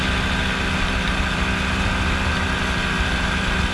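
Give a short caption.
Kolb FireFly ultralight's engine and propeller running steadily in flight: a loud, even drone that holds one pitch throughout.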